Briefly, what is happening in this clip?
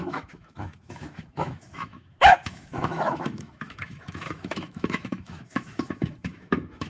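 Australian cattle dogs playing.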